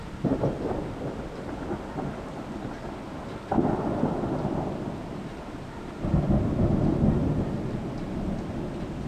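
Thunder rumbling in three peals over steady rain. The peal about three and a half seconds in opens with a sharp crack and is the loudest; the others swell in about half a second and five and a half seconds in, and each rolls away slowly.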